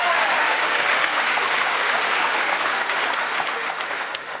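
Crowd applauding, dying away over the last second or so.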